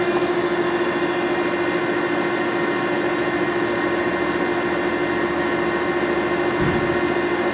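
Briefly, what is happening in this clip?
Okamoto 12 x 24 surface grinder running, its motors giving a steady whirring hum with a held tone.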